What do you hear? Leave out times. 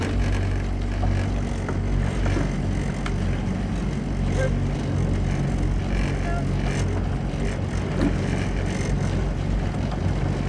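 Outboard motor of a coaching launch running under way.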